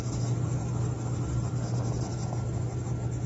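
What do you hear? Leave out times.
Derwent Graphitint tinted-graphite pencil shading back and forth on paper: a soft, continuous scratching. A steady low hum runs under it.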